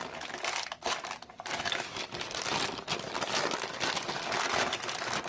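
Clear plastic packaging bag crinkling as it is worked open by hand, in irregular rustles and crackles.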